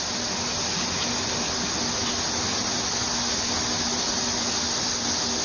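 Steady whirring hiss with an even low hum from a running machine.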